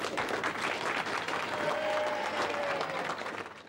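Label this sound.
applause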